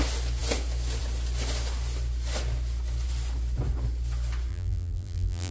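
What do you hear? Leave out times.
Plastic grocery bags rustling and items being set down on a kitchen countertop as groceries are unpacked, over a steady low hum.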